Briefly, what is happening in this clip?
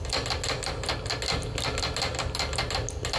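Pet rat licking at the metal sipper spout of a cage water bottle.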